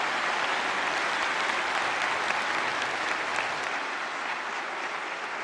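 A large seated audience applauding, a steady wash of many hands clapping that eases off a little in the second half.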